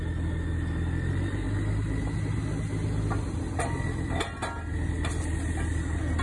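Drilling rig's engine running steadily, its pitch shifting about one and a half seconds in, with a few sharp metal clanks in the second half as the elevators are handled on the rig floor.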